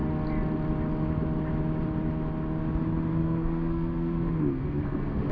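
Motorcycle engine running at a steady cruise under a constant low wind rumble; about three-quarters of the way through the engine note falls as the bike slows.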